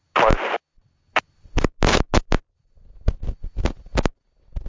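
Aircraft radio/intercom audio: a short burst of static about half a second in, then a rapid, irregular series of sharp clicks and crackles, typical of transmissions being keyed and squelch breaking on the frequency.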